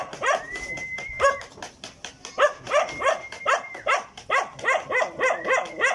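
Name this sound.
dog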